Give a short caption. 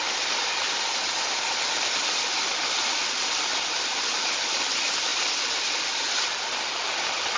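Bench-top band saw running and cutting along a wooden board: a steady, even hiss and whir of the blade through the wood.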